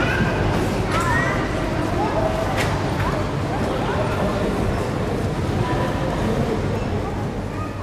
Mall, الدوحة، Qatar - 01 Mall, Qatar
One of a series of sound walks through Qatar's ubiquitous shopping malls
قطر Qatar, 23 January, ~13:00